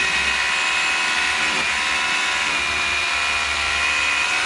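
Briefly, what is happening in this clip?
Electric power drill boring injection holes into the mortar joints of a stone wall for a drill-and-inject damp-proof course, running with a steady high whine.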